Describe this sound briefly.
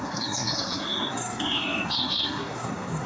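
Small birds chirping.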